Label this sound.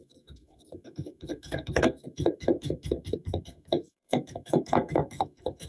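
crayon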